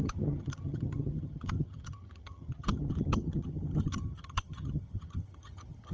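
An old-style electrical light switch clicked over and over by hand. The snaps come irregularly, over a low rumble.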